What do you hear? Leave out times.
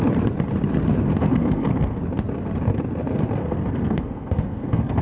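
Large aerial fireworks display going off without pause: a dense, continuous rumble of many shell bursts, with sharp cracks and bangs scattered throughout.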